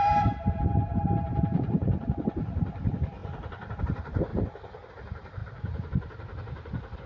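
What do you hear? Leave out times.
Vale of Rheidol No.8, a narrow-gauge 2-6-2 tank steam locomotive, working hard uphill with its regulator opened up: exhaust beats throughout.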